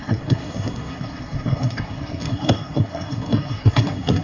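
Camp stove being screwed onto a gas canister: a few sharp metal clicks and taps over soft, irregular low knocks of handling.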